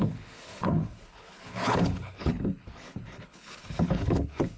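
Rough-sawn wooden boards being shifted and pushed into place on a roof deck, knocking and scraping against the neighbouring boards: several sharp wooden knocks, a longer scrape about two seconds in, and a cluster of knocks near the end.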